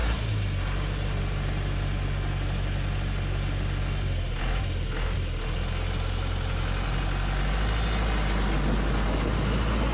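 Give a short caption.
Loaded log truck's engine working hard under load as the truck climbs a steep, muddy slope.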